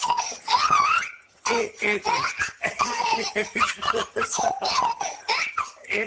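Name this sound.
baby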